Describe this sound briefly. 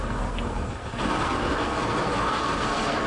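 Steady engine and road noise of a vehicle driving on a highway, heard through a dashcam.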